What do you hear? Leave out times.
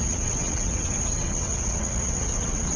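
Outdoor ambience: a steady high-pitched hiss with a low wind rumble on the microphone, unchanging throughout.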